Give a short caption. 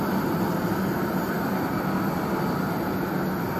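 Steady drone of aircraft noise on an airport apron: a constant, even hum with a held low tone and no changes.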